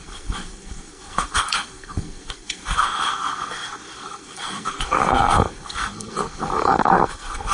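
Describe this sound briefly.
Raccoons eating oatmeal from plastic bowls: irregular chewing, crunching and knocks.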